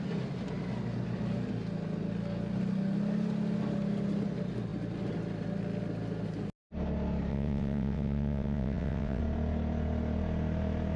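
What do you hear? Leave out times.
Off-road 4x4's engine running steadily as it drives slowly over a dirt track, heard from inside the vehicle.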